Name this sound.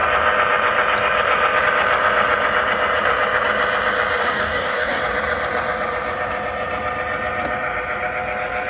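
model locomotive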